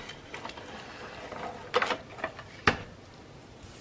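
Scotch ATG tape gun dispensing adhesive onto paper, a faint mechanical rasp of its spools turning, followed by two sharp knocks about a second apart, the second the louder.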